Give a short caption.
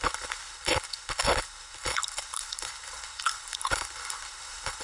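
Chewing gum being chewed close up.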